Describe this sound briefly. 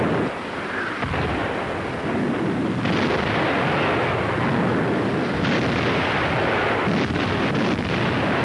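Heavy naval gunfire and bursting shells in a continuous barrage, shots and impacts following one another with hardly a pause.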